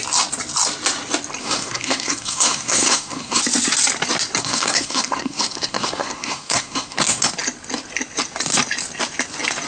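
Someone chewing a fried onion ring with its mouth close to the microphone: irregular crunching and crackling.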